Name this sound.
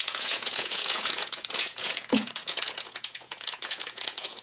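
plastic packaging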